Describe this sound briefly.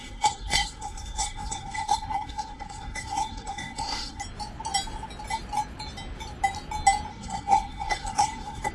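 Bells hung on grazing cows clanking irregularly and without pause, each strike ringing on the same clear pitch.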